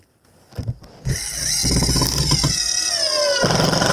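Cordless drill driving a screw into a wooden board: the motor starts about a second in and runs hard, its whine dropping in pitch partway through as the screw bites deeper and loads it.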